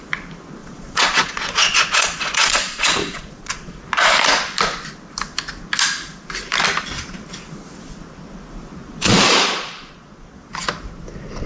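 Irregular sharp clicks and knocks in scattered clusters, then about nine seconds in one louder sharp crack with a short ringing tail.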